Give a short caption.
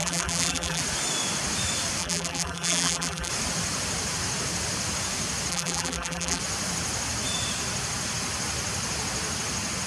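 Honeybees buzzing and flying at the entrance of a nuc hive, over a steady high-pitched insect drone.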